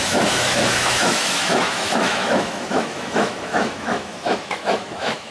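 Steam locomotive chuffing at about three beats a second over a steady hiss of steam, fading out.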